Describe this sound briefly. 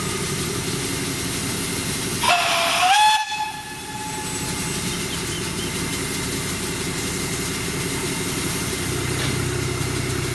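Narrow-gauge steam locomotive running.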